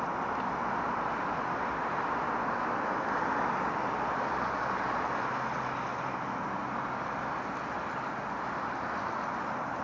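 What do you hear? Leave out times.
Steady din of road traffic, swelling and easing slowly, with no distinct events.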